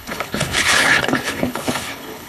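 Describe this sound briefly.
A cardboard box and a bubble-wrapped book being handled.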